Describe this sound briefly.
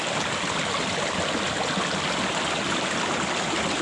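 Small, shallow mountain stream running over rocks and stones.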